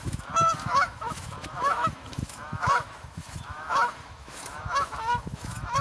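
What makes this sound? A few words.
goose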